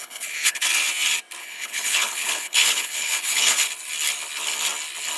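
A wood lathe running with a turning tool cutting the spinning resin blank: rough, uneven scraping that starts about half a second in, with short breaks, over the lathe's steady hum.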